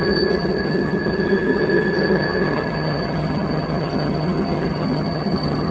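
Empty Union Pacific coal train's hopper cars rolling past with a steady low rumble, their wheels squealing in steady high tones on the curving track; the lower squeal tones fade out about halfway through.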